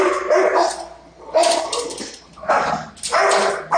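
Shelter dogs in kennels barking repeatedly, about one or two barks a second with short gaps between them.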